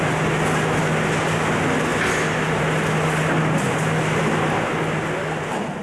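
Steady din of a fish auction hall during hand sorting of fish into crates, with a constant low hum under it. It fades out near the end.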